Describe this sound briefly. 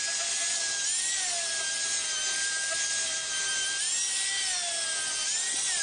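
Angle grinder with a flap disc sanding a metal plate, its motor whine dipping and recovering as the disc is pressed into the work.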